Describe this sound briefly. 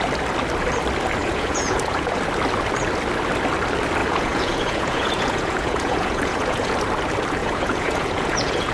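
Steady rush of a mountain river, with a few sharp pops from a crackling campfire.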